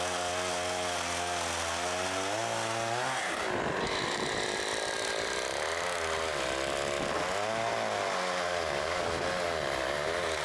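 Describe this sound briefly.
Two-stroke petrol chainsaw cutting through a thick tree trunk, running loud and steady at high throttle, its pitch sagging and recovering again and again as the chain bites into the wood.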